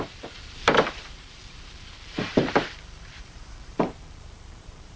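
Heavy cell door being unbolted and opened: a few irregular sharp clanks and knocks, the strongest about a second in, with a cluster of three about halfway, over a steady low hum.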